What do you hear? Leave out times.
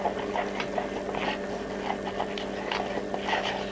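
A metal spoon stirring a runny white gesso mix in a plastic tub, with irregular clicks and scrapes where the spoon knocks against the tub. A steady hum runs underneath.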